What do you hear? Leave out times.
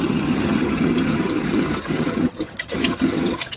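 A tap running a thin stream of water into a ceramic sink, a steady splashing.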